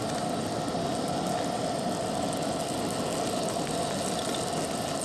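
Coleman two-burner propane camp stove burning under a cast-iron skillet: a steady hiss of the flame, with faint sizzling from butter melting in the pan.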